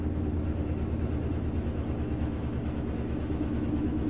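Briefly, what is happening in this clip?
Steady low mechanical hum with no change, typical of a fan or ventilation unit running.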